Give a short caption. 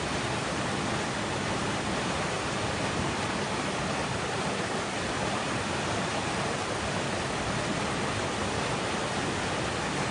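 Mossy Cave waterfall pouring over a sandstone ledge and splashing into a shallow pool: a steady, unbroken rush of water.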